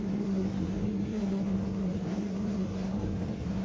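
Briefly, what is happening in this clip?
Jet ski engine running at speed, a steady drone whose pitch steps up and down a little with the throttle.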